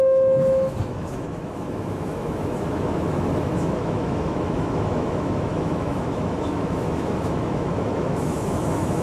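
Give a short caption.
New York City subway door-closing chime.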